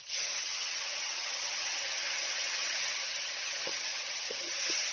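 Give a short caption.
Chopped garlic, chili, ginger and lemongrass sizzling in oil in a steel wok, with a metal spatula scraping and tapping the pan in quick strokes.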